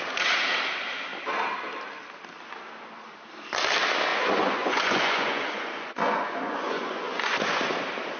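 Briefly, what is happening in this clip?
Hockey goalie's skate blades scraping and carving on ice in repeated short swells as he pushes and slides across the crease, with sharp knocks of pucks and pads, echoing in the empty rink.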